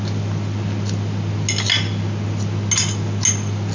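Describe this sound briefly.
Metal spoon and fork clinking and scraping against a plate while eating rice and fried chicken: scattered sharp clinks.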